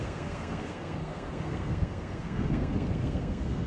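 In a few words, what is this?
engine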